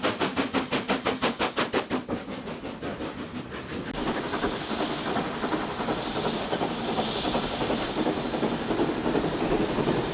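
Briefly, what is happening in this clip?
Steam locomotive working hard.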